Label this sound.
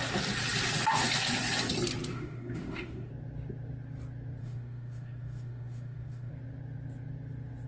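water tap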